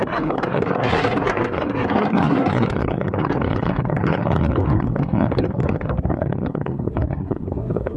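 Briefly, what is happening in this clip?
Strong gusting wind buffeting the microphone with a heavy, low rumbling roar.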